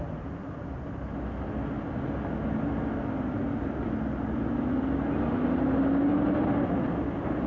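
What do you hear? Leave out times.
Mercedes-Benz Atego fire engine's diesel engine running and growing louder as it pulls out.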